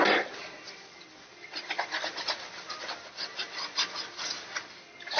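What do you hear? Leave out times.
Gloved hands rubbing thick shampoo lather into a wet standard poodle's coat: soft, scratchy rubbing.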